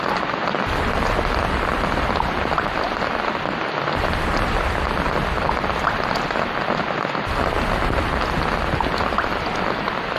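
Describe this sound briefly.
Heavy rain falling on a sheet of standing water: a steady hiss dotted with many small, distinct drop splashes.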